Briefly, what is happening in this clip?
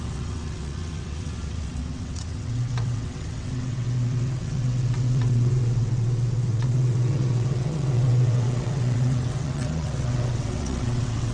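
An engine running steadily.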